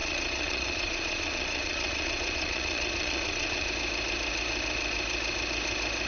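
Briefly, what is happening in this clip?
Audi A6 C7 diesel engine idling steadily while its cooling system is refilled after a thermostat replacement.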